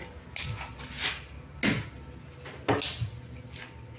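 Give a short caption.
Handling noise of cord being pulled and tied tight around a freshly glued wooden ama: a handful of short, sharp knocks and scrapes at irregular intervals.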